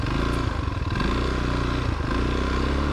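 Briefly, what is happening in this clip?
ATV engine running, its pitch rising and falling several times as the throttle is opened and eased off.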